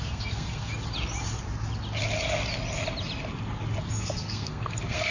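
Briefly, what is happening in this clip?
Outdoor ambience: a steady low hum under faint, scattered bird chirps.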